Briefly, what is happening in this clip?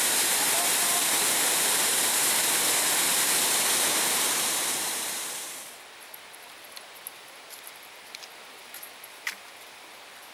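Glacial meltwater of the Trümmelbach rushing through its rock gorge.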